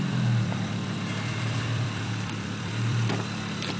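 Volvo V70's five-cylinder engine idling cold shortly after a hard, rough start, a steady low drone that swells slightly. About three seconds in, a sharp click as the driver's door latch opens.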